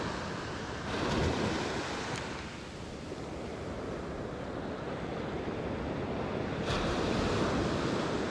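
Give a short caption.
Ocean surf breaking and washing up a sandy beach close by, a steady rushing wash that swells and eases in loudness as each wave comes in.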